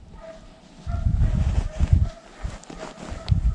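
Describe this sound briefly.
Low, irregular thumps and rustling from a body-worn camera as a hunter moves with a rifle through grass.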